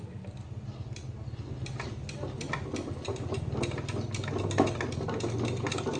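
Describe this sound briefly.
A small machine running with rapid, dense clicking over a low hum.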